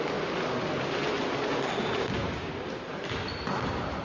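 Volleyball being played in a large echoing sports hall: a few sharp ball hits and thuds, with a brief high squeak near the end, over a steady hall din.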